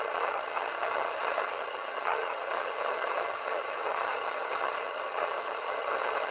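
Loud, steady static hiss from a Galaxy DX 949 radio's speaker, with no voice coming through.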